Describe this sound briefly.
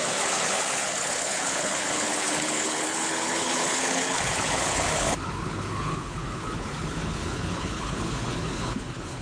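Classic two-stroke mopeds riding past one after another, their engines whining up in pitch as they accelerate away.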